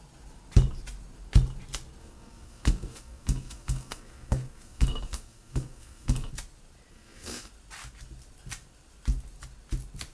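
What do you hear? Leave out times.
Wood-mounted rubber stamps tapped on an ink pad and pressed onto a padded car windshield sunshade.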